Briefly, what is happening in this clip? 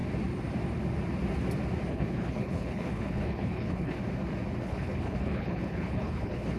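Steady road noise of a vehicle cruising at motorway speed: an even, low rumble of tyres and engine that holds constant throughout.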